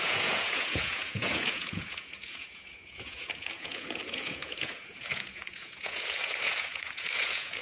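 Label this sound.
rustling clothes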